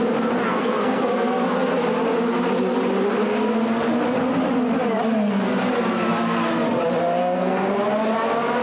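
IndyCar field's twin-turbocharged 2.2-litre V6 engines running hard past the fence. It is a loud, continuous sound of many overlapping engine notes, rising and falling in pitch as cars accelerate and go by.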